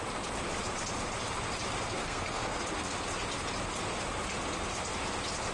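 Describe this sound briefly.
Steady rain, a continuous hiss with many small ticks of drops landing.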